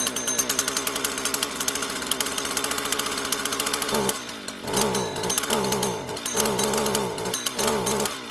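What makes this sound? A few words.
string trimmer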